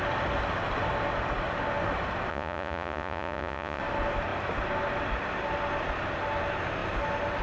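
KiHa 183 series diesel express train running toward the listener with a steady engine and rolling noise. A faint tone repeats about once a second throughout.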